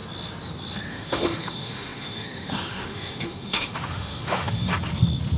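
Night insects trilling steadily in a high, pulsing chorus. A few sharp metal clicks come from tongs on a grill grate as meat is turned, the loudest about three and a half seconds in.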